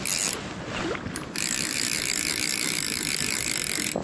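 Fly reel's click-and-pawl drag ratcheting while a hooked fish is played: a couple of short buzzes near the start, then a steady, rapid clicking buzz lasting about two and a half seconds that cuts off near the end.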